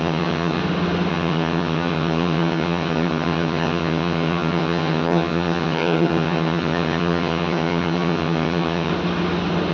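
Screwdriver work on a small amplifier board: a few light clicks and taps of the screw and the metal heatsink cover near the middle, over a steady fan-like hum.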